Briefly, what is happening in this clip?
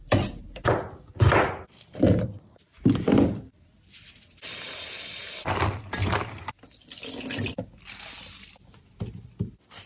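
Kitchen work at a sink: a run of short knocks and clatters.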